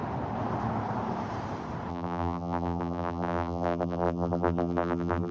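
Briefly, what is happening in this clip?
Car traffic going by.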